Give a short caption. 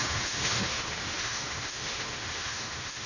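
Bibimbap rice sizzling in a hot stone bowl (dolsot) as a spoon stirs it, with occasional clicks of the spoon against the stone.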